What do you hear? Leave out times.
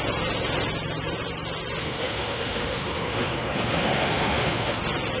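Petrol stump grinder running steadily under load, its cutting wheel grinding into a tree stump: a constant engine drone under a loud, rough grinding noise.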